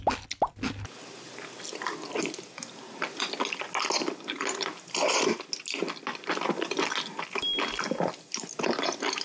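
Close-miked eating sounds of raw sea cucumber intestines and sashimi being chewed and bitten: a quick, irregular run of sharp smacks and crunches with brief wet noises between them.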